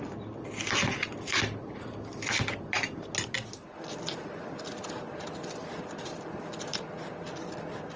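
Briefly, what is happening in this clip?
Shallots being peeled and sliced with a chef's knife on a plastic cutting board: an irregular run of sharp knife knocks and clicks against the board, with papery skins tearing.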